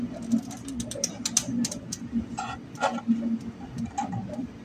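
Irregular light clicks and taps as a 3D-printed wood-filament PLA shelf is handled and lifted off a glass print bed. The clicks come thickest in the first couple of seconds, over a faint low hum.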